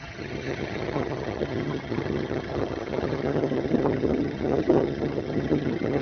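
Vehicle engine running, a rough, uneven rumble that grows louder about two and a half seconds in.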